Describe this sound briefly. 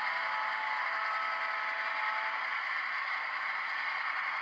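A steady hiss with faint, indistinct voices talking in the background.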